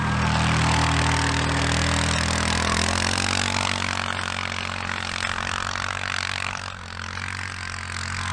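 Four-wheeler (ATV) engine running at steady throttle as it pulls past close by, then fading as it drives away across the field.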